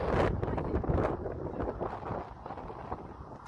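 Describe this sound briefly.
Wheels rolling and clattering on concrete at a skatepark, with sharp knocks and wind on the microphone.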